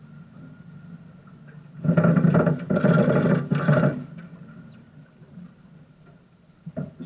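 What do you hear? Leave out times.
Boat's outboard motor idling with a steady low hum.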